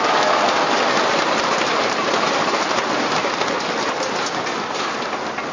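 Audience applauding, the clapping slowly fading away.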